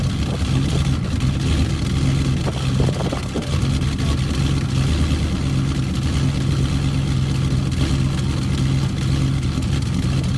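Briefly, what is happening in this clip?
Straight-piped Audi S4's 4.2-litre V8 exhaust running steadily at an unchanging engine speed.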